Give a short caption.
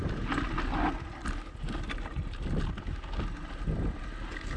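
Mountain bike ridden down a dirt singletrack, heard through a bike-mounted action camera: wind buffeting the microphone over tyre noise on dirt, with frequent knocks and rattles from the bike over bumps and roots.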